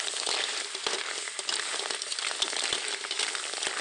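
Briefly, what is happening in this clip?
Stream snails in their shells stir-frying in a metal wok: a steady sizzle, broken by a long spell of fast rattling and clattering as a perforated metal ladle tumbles and scrapes the shells against the wok.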